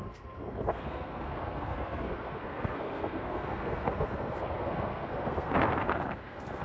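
Firefighting helicopter carrying a water bucket, its rotor and engine running steadily, with wind buffeting the microphone and a louder rush about five and a half seconds in.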